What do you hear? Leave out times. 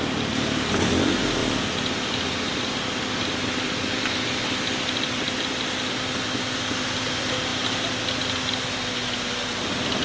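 Boeing 777 jet engines running at low thrust as the airliner rolls slowly along the runway.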